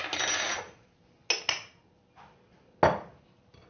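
Metal kitchen utensils clinking against a stainless steel cooking pot: a short rattle, then two quick clinks and a sharper knock about three seconds in.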